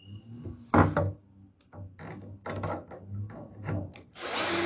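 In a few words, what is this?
cordless drill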